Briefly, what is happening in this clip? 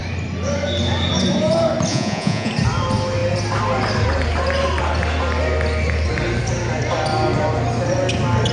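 Basketball being dribbled on a hardwood gym floor.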